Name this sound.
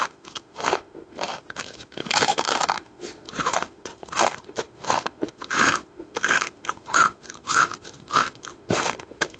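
cracker chewing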